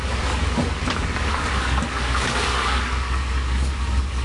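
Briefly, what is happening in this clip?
Car engine and drivetrain heard from inside the cabin while driving.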